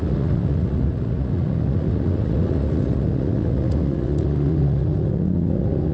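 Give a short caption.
Nissan March 1.2 automatic being driven: a steady low rumble of its three-cylinder engine and tyre noise, with a few brief knocks along the way.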